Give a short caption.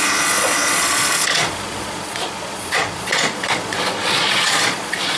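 Small plastic and metal clicks and knocks of an OO gauge Mainline N2 tank locomotive being handled and set on the track, after a short steady electric-motor hum that a knock cuts off early on. The loco runs jerkily, which the owner puts down to worn motor brushes.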